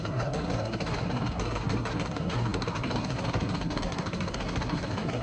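Wooden roller coaster train running on its track, a steady rapid clatter and rumble.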